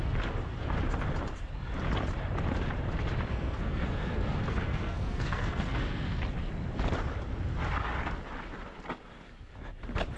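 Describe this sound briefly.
Downhill mountain bike descending a dirt trail at speed, heard from a camera on the rider: heavy wind rush on the microphone with tyre roar on the dirt and rattling knocks of the bike over roots and bumps.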